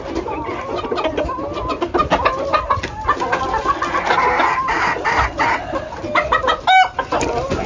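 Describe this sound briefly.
Chickens in a coop.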